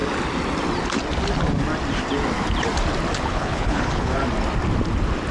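Steady rush of floodwater with wind buffeting the microphone, broken by a few short splashing footsteps in shallow water over grass.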